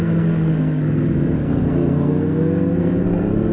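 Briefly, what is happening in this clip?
Motorcycle engine under way, its pitch rising and falling again and again as the throttle is opened and closed through the bends.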